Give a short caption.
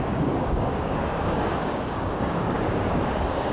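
Steady wind buffeting the microphone over gently lapping shallow water.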